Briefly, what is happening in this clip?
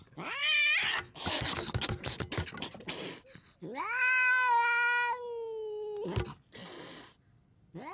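A domestic cat yowling: a string of long, wavering, rising-and-falling howls, broken by several harsh hisses. It is a cat's defensive threat call, a warning at a rival.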